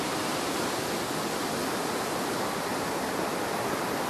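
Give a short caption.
Ocean surf breaking and washing up a sand beach.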